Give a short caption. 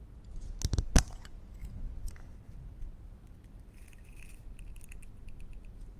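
Scattered clicks and taps of small plastic makeup containers being handled, opened and twisted, with pink glitter being shaken onto clear slime.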